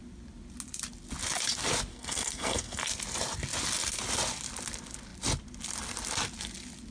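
Bingsu-bead slime squeezed and kneaded by hand, its beads crackling and crunching in irregular bursts that start about a second in.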